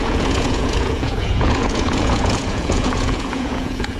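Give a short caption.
Mountain bike descending a rough, rocky trail at speed: a continuous rattle and clatter of tyres, chain and frame over rocks and roots.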